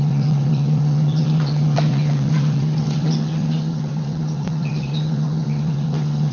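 A steady low hum, with a faint click about one and a half seconds in.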